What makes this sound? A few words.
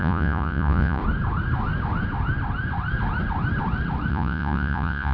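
ambulance siren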